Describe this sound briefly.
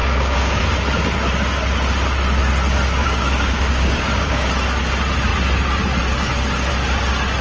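Heavy earthmoving machinery running: a steady engine noise with strong low-end energy that holds level throughout.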